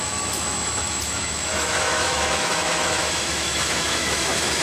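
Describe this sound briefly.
CSX freight train going by.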